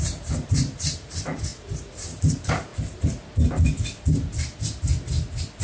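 Bristle paintbrush stroking and dabbing over a rusty pipe wrench, short soft swishing strokes about two to three a second with faint low thuds.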